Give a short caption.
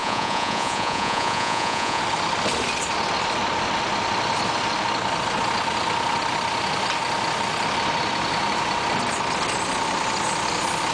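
Peterbilt 320 side-load garbage truck's diesel engine running steadily at idle, with a steady high whine over it, while the automated side-loader arm is worked.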